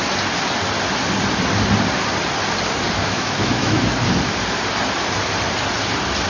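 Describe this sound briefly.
Steady rain falling, an even hiss.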